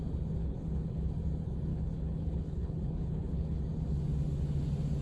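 Steady low rumble of automatic car wash equipment and spray, heard muffled from inside the car's cabin, with a constant low hum underneath.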